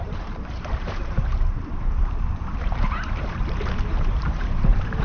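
Sea water sloshing and lapping around a camera held at the surface by a swimmer, with many small splashes and a low rumble on the microphone, growing a little louder over the first couple of seconds.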